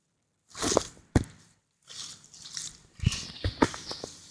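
Irregular rustling and crunching in grass and dry fallen leaves, with a few sharp knocks and clicks. It starts after under a second of dead silence.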